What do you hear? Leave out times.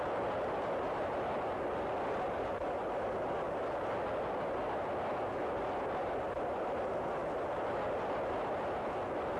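Loud steady rush of air in a wind tunnel, where a high-speed compressed-air jet blowing from the tail of an A-4 (V-2) rocket model stands in for its exhaust.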